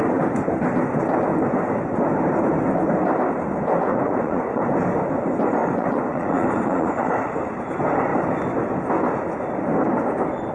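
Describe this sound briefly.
Seibu 2000 series electric train running through pointwork, heard from the driver's cab: a continuous loud rumble with irregular sharp clacks and knocks as the wheels cross the switches and frogs.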